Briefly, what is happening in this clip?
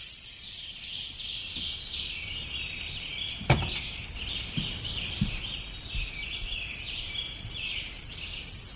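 A dense chorus of small birds chirping rapidly and without pause, with a few sharp clicks scattered through it.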